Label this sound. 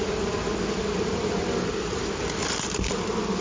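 honeybees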